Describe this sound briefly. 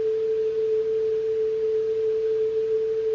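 A steady single sine-like test tone from a tape played on an AKAI CS-30D cassette deck and heard through an external speaker. Its pitch is almost exactly right, which shows the tape speed has been adjusted close to correct, with a slight wavering in pitch left over.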